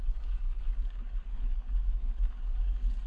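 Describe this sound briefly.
Wind buffeting a camera microphone on a mountain bike riding down rocky singletrack: a heavy, steady low rumble over the faint crunch and rattle of the tyres and bike on the dirt trail.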